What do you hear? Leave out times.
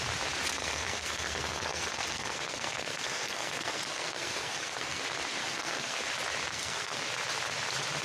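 Steady rain falling, with many scattered sharp ticks of individual drops.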